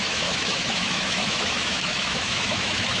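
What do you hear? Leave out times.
Station fountain's water spilling in many thin streams down a stone wall and splashing into its basin: a steady rushing patter.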